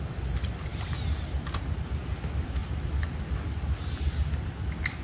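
Steady, high-pitched insect chorus, with a low rumble underneath and a few faint ticks.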